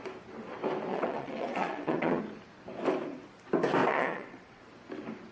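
Hard plastic tool case sliding out of its cardboard sleeve and being handled on a table: a run of scraping and rustling, with the loudest scrape and clatter starting suddenly about four seconds in, and a short knock near the end.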